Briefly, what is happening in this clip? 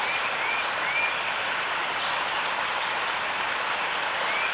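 Steady rushing of a river flowing over a shallow riffle.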